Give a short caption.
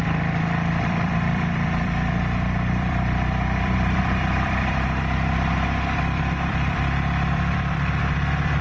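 Bandolero race car's single-cylinder Briggs & Stratton engine running steadily at racing speed, heard loud from inside the open cockpit.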